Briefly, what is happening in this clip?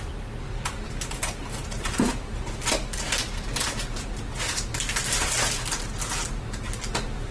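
Light handling at a table.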